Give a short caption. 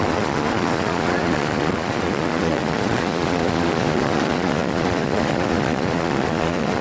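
Ocean surf washing on the shore in a steady noise, with wind buffeting the microphone.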